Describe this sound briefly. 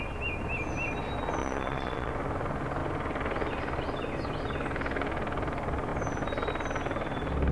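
Steady outdoor city ambience: a low traffic rumble with small birds chirping now and then.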